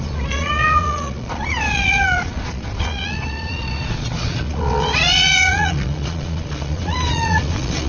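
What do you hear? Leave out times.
Stray cats meowing over and over, about a dozen short rising-and-falling meows, begging to be fed.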